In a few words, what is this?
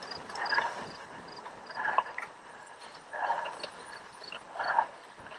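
breathing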